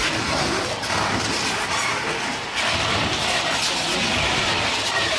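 Luggage-wrapping machine running: its motorised turntable spins a suitcase while plastic stretch film pulls off the roll around it, a steady mechanical whir with a film hiss that grows louder a little over two and a half seconds in. A brief low knock comes under half a second in.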